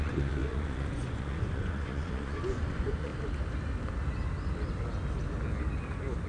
Ljubljanica-Grubarjev prekop, Ljubljana - at the rivers, ambience
Ljubljanica river meet Grubarjev canal, ambience
(Sony PCM D50, DPA4060)